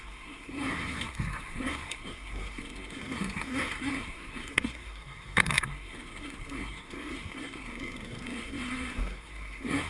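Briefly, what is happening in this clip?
KTM 200 XC-W two-stroke single-cylinder dirt bike engine revving up and down at low speed on a rough trail. Clattering and knocks from the bike come through.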